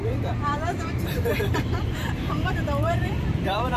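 Two people talking in conversation, over a steady low background rumble.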